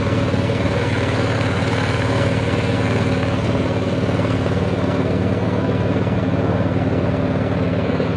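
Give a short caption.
Motorboat engine running steadily at an even pitch as the boat cruises, cut by three sudden, brief gaps of silence.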